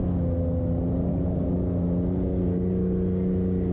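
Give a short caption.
Can-Am Maverick X3 side-by-side's three-cylinder engine running on a rough trail, heard from on board, its pitch rising and falling as the throttle is worked.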